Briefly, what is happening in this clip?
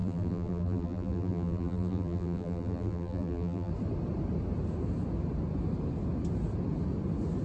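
Steady in-flight cabin noise of an Airbus A320-232: a loud, even drone of engines and rushing air, with a few faint light clicks.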